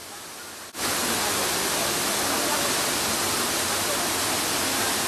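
Steady rushing of a waterfall pouring into a plunge pool. A little over half a second in, it jumps abruptly to a much louder level and holds there.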